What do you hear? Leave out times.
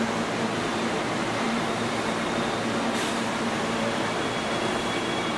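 New York City subway train running at a station.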